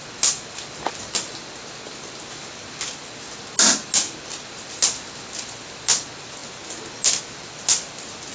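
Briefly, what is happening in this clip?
A kitten playing with a string toy on a ceramic tile floor.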